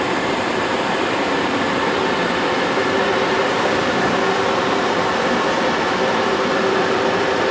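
VR Sm3 Pendolino electric tilting train standing at the platform, its cooling fans and auxiliary equipment running with a steady hum and a few steady whining tones.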